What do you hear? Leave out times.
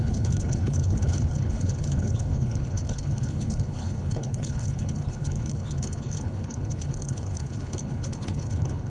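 Steady riding noise from a moving bicycle: low rumble and wind on the bike-mounted camera's microphone, with a light rattle.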